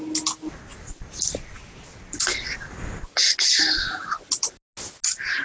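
A few faint, scattered clicks with soft rustles between them, picked up on an open microphone during a pause.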